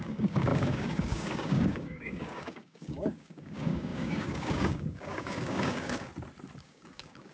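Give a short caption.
Canoe hull scraping and sliding over dirt and rocks as it is hauled out of the water onto the shore.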